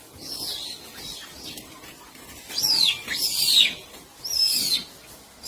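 High-pitched animal calls: about five short squeaks, each sliding down in pitch. The first is faint, about half a second in, and the louder ones come in a cluster from about two and a half seconds in.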